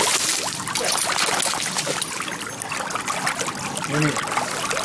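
Swimming-pool water splashing and trickling, with a quick run of sharp clicks about a second in.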